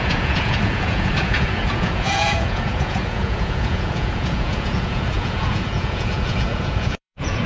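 Miniature ride-on passenger train running along its track: a steady rumble with scattered clicks of wheels on the rails, and a brief pitched toot about two seconds in. The sound drops out for a moment near the end.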